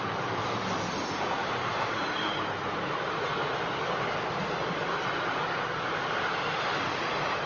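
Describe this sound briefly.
Freight train of enclosed car-carrier wagons rolling past close by: a loud, steady noise of steel wheels running on the rails.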